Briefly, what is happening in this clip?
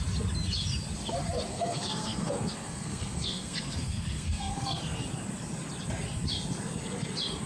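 Outdoor ambience.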